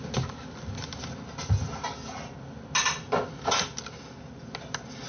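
Plastic takeout food trays being handled and their clear lids pried open: scattered plastic clicks and crackles, with a cluster of sharper snaps about two and a half to three and a half seconds in.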